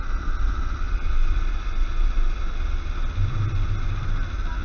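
Riding noise on a small motor scooter: wind on the microphone with an uneven low rumble, and the scooter's engine running steadily underneath at cruising speed.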